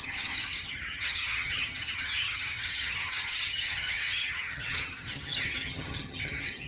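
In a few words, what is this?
parrotlet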